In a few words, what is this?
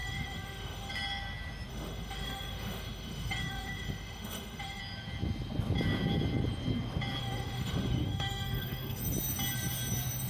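train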